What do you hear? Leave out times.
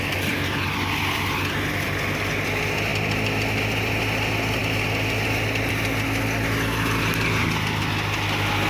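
Ghazi 65 hp diesel tractor driving a wheat thresher, the engine running steadily under load with the thresher's drum and fan turning.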